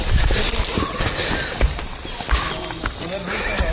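Footsteps of several people walking on a dry, stony dirt trail, irregular knocks of shoes on earth and stones, with faint voices in the background.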